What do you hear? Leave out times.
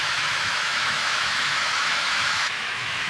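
HO scale model freight train rolling past on sectional track: a steady rushing rumble of small metal wheels running over the rails.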